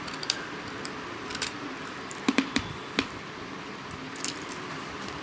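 Irregular crisp crunches of a hard piece of red clay being bitten and chewed, with a quick run of three snaps about halfway through. It is the hard clay's crunch, which sounds better than soft clay's.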